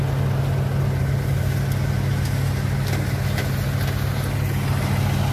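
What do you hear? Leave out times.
Tractor diesel engine running steadily at constant speed, driving a groundnut thresher as it works through peanut vines.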